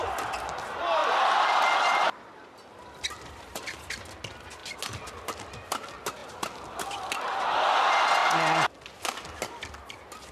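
Badminton doubles rally: a string of sharp racket hits on the shuttlecock. The arena crowd's noise swells up twice, each swell cutting off suddenly.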